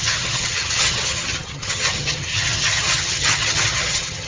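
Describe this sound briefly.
Minced shrimp paste being squeezed and mixed by hand through a plastic bag: wet squelching with crinkling plastic, in uneven strokes.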